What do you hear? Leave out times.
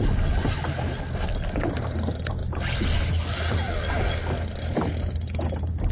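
Water slapping and lapping against a fishing boat's hull in choppy, wake-rocked water, with a steady low rumble and scattered irregular small splashes and knocks.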